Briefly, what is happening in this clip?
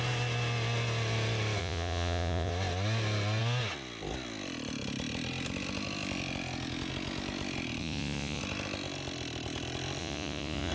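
Husqvarna 576 XP two-stroke chainsaw with a 24-inch bar running at high revs while cutting a log.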